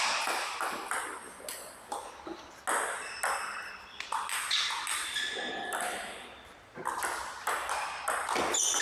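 Table tennis ball clicking off rubber-faced rackets and bouncing on the table during play: irregular sharp ticks, each with a brief ringing tone.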